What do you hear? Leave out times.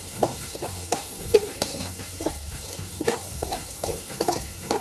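Metal slotted spatula scraping and knocking against an aluminium frying pan as diced carrots and onions are stirred with the just-added spices, over a steady sizzle of frying in oil.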